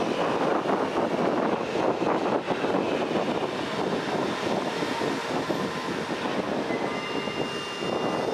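Electric passenger train moving along the station track: a loud, steady rumble of wheels on rails, with faint high steady tones coming in during the last couple of seconds.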